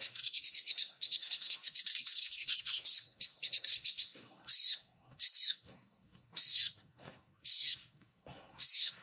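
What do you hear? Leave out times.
Sunbird (sogok ontong) calling.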